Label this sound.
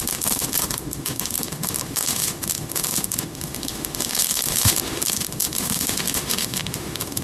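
shrink-wrap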